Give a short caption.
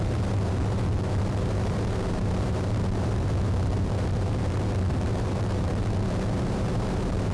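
Flex-wing ultralight trike's engine and propeller running steadily in cruise flight: a loud, even drone with a constant low hum under a heavy rush of air.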